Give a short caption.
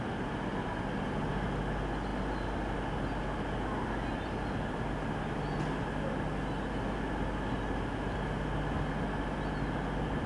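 Pacer diesel railbus running steadily as it pulls away over pointwork, its diesel engine making a constant drone.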